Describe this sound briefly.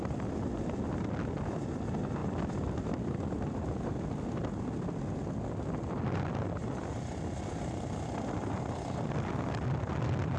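Wind noise buffeting the microphone over the steady running of a moving vehicle, heard from on board.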